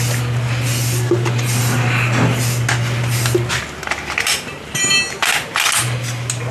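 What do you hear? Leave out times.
Hard plastic clicks and knocks as a Bosch cordless tool and its long blower nozzle are handled.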